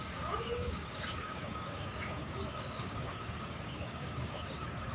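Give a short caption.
Insects chirping in a steady, high-pitched chorus over a low rumble, with a few faint chirps here and there.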